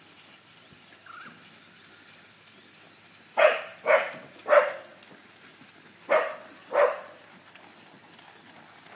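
A dog barking five times: three quick barks about three and a half seconds in, then two more a couple of seconds later.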